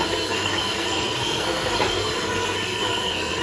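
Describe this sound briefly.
Electric hand mixer running steadily, a constant motor whine as its beaters work flour into chocolate chip cookie dough in a plastic bowl.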